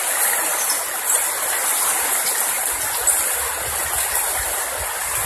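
Fast-flowing river water rushing steadily past the bank. A low rumble builds up in the second half.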